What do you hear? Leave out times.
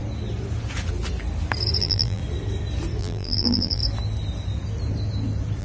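Insects chirping.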